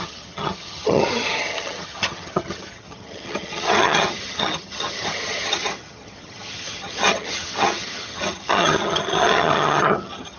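A cloth rag rubbed in strokes along a wooden axe handle, wiping on a finish coat, with a few light knocks of the handles on the bench between strokes; the strongest stroke comes near the end.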